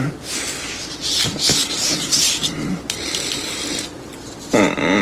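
Hands rubbing and scraping at a string bracelet and the skin of the wrist, a hissy rubbing noise with a few small clicks. Near the end, a short vocal sound with a wavering pitch.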